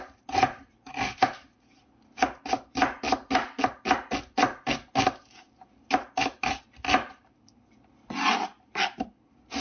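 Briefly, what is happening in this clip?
Chef's knife chopping a red onion on a wooden cutting board.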